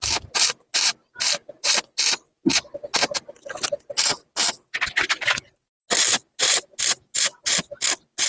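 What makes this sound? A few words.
hammer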